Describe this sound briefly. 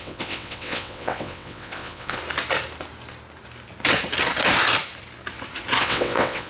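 A package being handled and opened by hand.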